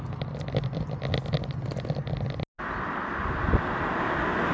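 Several light clicks over a low hum, then, after a sudden cut, a steady rush of road traffic and wind that grows a little louder.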